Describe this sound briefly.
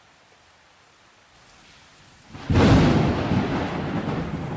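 Steady rain hissing.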